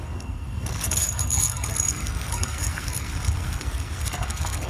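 Spinning reel being cranked to retrieve line, its gears giving a fine, fast ticking, with a brief high hiss about a second in. A low steady rumble runs underneath.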